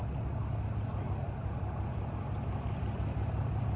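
Fishing boat's engine running steadily at low trolling speed, a constant low rumble with the hiss of wind and water over it.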